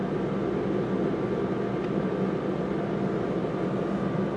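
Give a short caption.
Steady hum and whir of a small electric motor, even throughout, with a thin high tone running under it.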